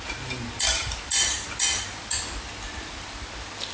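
Metal spoons clinking and scraping against ceramic bowls and plates during eating: four sharp clinks about half a second apart in the first half.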